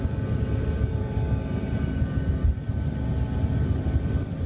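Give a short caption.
Bombardier CRJ1000's rear-mounted General Electric CF34 turbofans at takeoff power, heard from inside the cabin during the takeoff roll and liftoff: a loud steady rumble with several steady engine tones over it.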